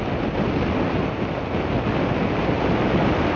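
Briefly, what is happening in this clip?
Steady wind rush over the microphone of a camera moving along a road, mixed with road noise.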